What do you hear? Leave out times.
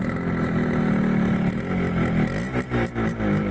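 Suzuki Shogun's 110 cc two-stroke, single-cylinder engine revved at standstill, heard at the exhaust silencer.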